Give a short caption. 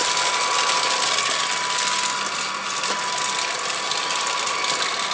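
Bosch BBH214 14.4 V cordless 2-in-1 vacuum running steadily with a high whine while its floor brush sweeps over a tiled floor.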